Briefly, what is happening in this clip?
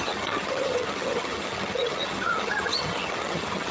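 Birds calling in the background, short low gliding notes and higher chirps, over a steady faint hiss.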